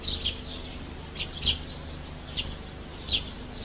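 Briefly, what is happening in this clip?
Birds chirping.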